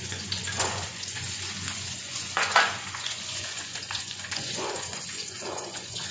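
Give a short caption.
Diced potatoes sizzling in oil in a non-stick frying pan, starting as they are tipped in. A slotted plastic spatula scrapes and knocks against the pan now and then as they are stirred.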